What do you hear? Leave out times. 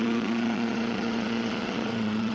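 Simplicity 5-25 leaf vacuum shredder's 5 hp, 206cc Briggs & Stratton horizontal-shaft engine running steadily at speed, with the rush of air drawn through the vacuum hose.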